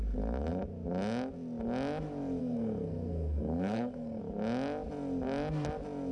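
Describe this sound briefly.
Hyundai Eon's three-cylinder engine revving through aftermarket headers and an axle-back exhaust.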